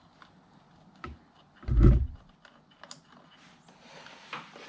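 Hands handling wiring and connectors on an outboard motor's electrics, making small scattered clicks and rustles, with one loud low thump about two seconds in.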